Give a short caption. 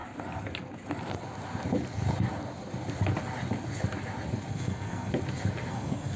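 Hand-cranked metal meat grinder being turned as it pushes toothpaste through its plate: irregular clicks and ticks from the crank and auger mechanism, with a few short squeaks.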